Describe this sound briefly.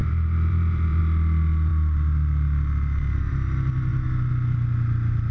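2004 Aprilia Futura's 998 cc V-twin engine running as the motorcycle rides along, heard close from the tank.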